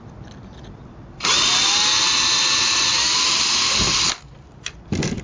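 Cordless drill running once for about three seconds, starting about a second in, as a 3/32-inch bit bores a screw hole through a plastic salmon flasher. A couple of short knocks follow after it stops.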